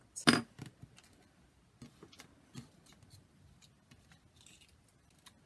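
Small craft tools and pieces handled on a tabletop: a sharp click about three-quarters of half a second in, then scattered faint taps and ticks.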